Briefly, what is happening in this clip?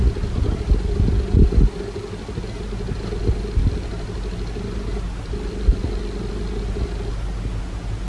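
Kitchen handling noises around a nonstick frying pan of sausage slices and onion on the stove: irregular knocks and clatters over a low rumble.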